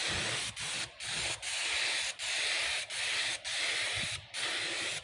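Paint spray gun hissing in short strokes. The hiss is broken by brief pauses about every half second to second.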